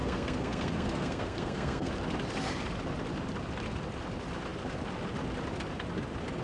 Digulleville, France - Semaphore
Wind and rain inside the semaphore (windows closed), Zoom H6
12 January 2017